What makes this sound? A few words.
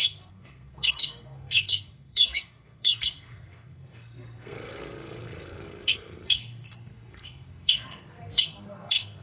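lovebird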